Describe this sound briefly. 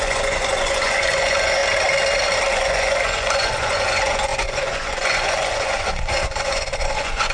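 Electric hand mixer running steadily at one speed, its beaters whisking eggs in a glass bowl.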